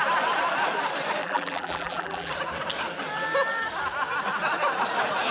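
Studio audience laughing, many voices together, going on for several seconds.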